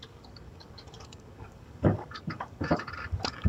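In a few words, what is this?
clicks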